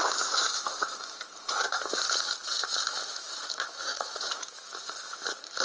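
A plastic courier mailing bag crinkling and crackling as it is handled and cut open with a utility knife, with a few sharper clicks among the rustling.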